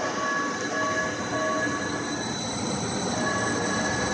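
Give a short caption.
Calgary CTrain light-rail train running past the platform, its rumbling rail noise building steadily, with a thin high squeal from the wheels.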